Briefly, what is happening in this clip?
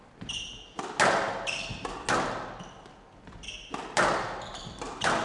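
Squash rally.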